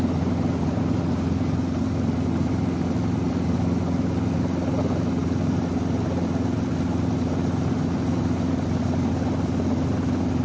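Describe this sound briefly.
Small Robinson piston helicopter's engine and rotors running at a steady drone, heard from inside the cockpit as it hover-taxis low over grass.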